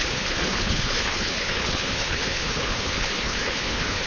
Berlin Bürknerstr., backyard window - Hinterhof / backyard ambience /w thunderstorm
11:25 Berlin Bürknerstr., backyard window, short early autumn thunderstorm and rain
(remote microphone: AOM5024HDR | RasPi Zero /w IQAudio Zero | 4G modem
Berlin, Germany, 29 September